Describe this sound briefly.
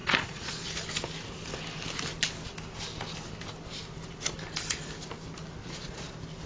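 Paper pages of a handmade junk journal rustling and flicking as they are leafed through by hand, with scattered soft crackles and ticks, over a steady low hum.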